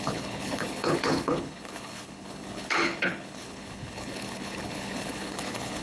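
Wooden spoon clicking and scraping in a pan of simmering rice, with two sharp knocks about two and a half seconds in. Under it the rice sizzles steadily, its cooking water almost gone as it nears done.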